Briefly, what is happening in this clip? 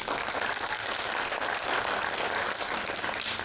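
Theatre audience applauding.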